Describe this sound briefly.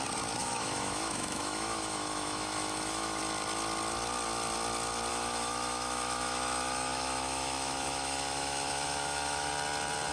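Two-stroke motorized bicycle engine running as the bike rides along.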